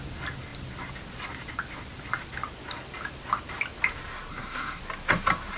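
Paintbrush dabbing and stroking a soaked fish-scale pattern sheet in a shallow plastic tray of water, making small, irregular wet clicks and ticks. A louder cluster of clicks comes near the end as gloved fingers press on the sheet.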